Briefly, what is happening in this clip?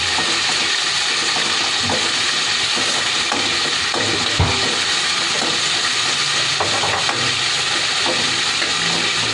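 Pork pieces sizzling steadily in hot oil in a wok, with an occasional light tap or scrape of a metal spoon as they are stirred.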